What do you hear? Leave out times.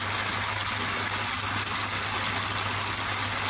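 Tomato masala sauce sizzling and simmering in a frying pan around chicken breasts: a steady hiss with a few small pops.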